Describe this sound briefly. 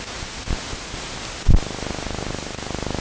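Steady hiss of a blank film soundtrack.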